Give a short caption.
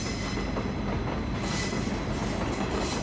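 Electric train running on the tracks, with steady rolling rumble.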